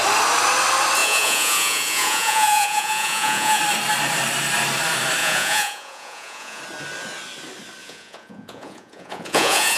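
Corded Performax 4-1/2-inch compact circular saw cutting through old wooden flooring, its motor whine wavering as the blade takes the load. The cut stops about six seconds in, the noise falling away. The saw starts cutting again near the end.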